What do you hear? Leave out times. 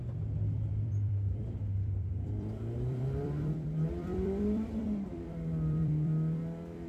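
BMW 318ti rally car's four-cylinder engine at full effort, heard from inside the stripped, caged cabin.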